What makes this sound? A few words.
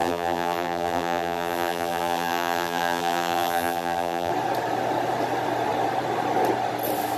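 carpet cleaning machine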